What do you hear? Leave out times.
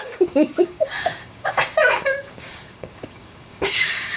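A woman laughing in short broken bursts.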